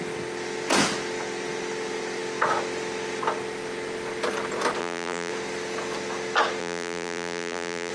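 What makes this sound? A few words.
nailing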